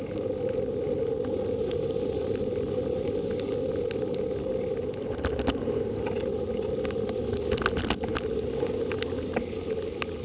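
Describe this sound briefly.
Steady rushing wind and road noise on a bicycle-borne action camera's microphone, with the tyres hissing over wet tarmac and scattered small knocks from the bike.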